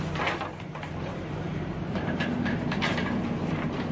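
A steady low engine hum runs underneath, while a tank gauge stick scrapes and knocks in the underground tank's fill pipe twice as the tank is dipped to measure the fuel level.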